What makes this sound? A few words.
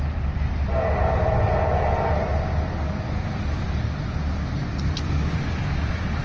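train horn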